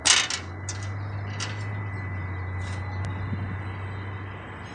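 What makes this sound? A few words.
hum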